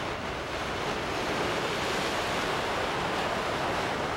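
Sea surf surging in and breaking against shoreline rocks, a steady wash of churning water.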